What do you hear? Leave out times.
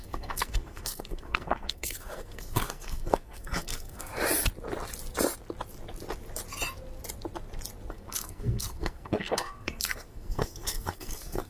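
Close-miked biting and chewing of crispy fried balls with a meat filling: many irregular crunches one after another, mixed with chewing.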